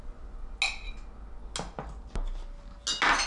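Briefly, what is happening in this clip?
Tableware clinking and knocking as dishes and cutlery are handled on a table.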